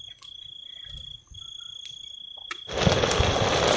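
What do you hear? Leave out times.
Cricket trilling steadily on one high pitch with brief breaks, with a couple of sharp clicks.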